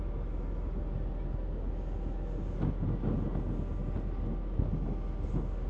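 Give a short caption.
Steady drone of a car ferry's engines under way, with wind buffeting the microphone in irregular gusts.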